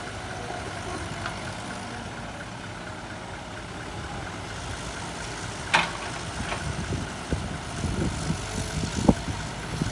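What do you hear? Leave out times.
Diesel engines of a Caterpillar 312 excavator and an Isuzu dump truck running, with a few sharp knocks as the excavator dumps soil and rocks into the steel truck bed.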